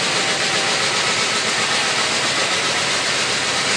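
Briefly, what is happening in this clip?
Freshly rebuilt 383 Mopar big-block V8 idling steadily through Flowmaster 40 Series mufflers, heard mostly as an even, hiss-like rush.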